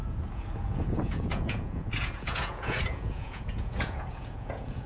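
Steady low rumble of a car-hauler truck running while its trailer decks are being worked hydraulically, with scattered metallic clicks and knocks from the deck gear, busiest about two to three seconds in.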